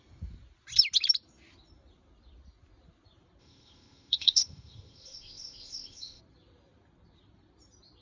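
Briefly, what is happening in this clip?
Female European goldfinch giving short, sharp calls, agitated by the camera held close to her cage.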